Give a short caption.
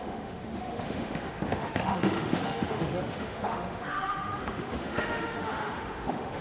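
Tennis balls struck by rackets and bouncing on an indoor hard court.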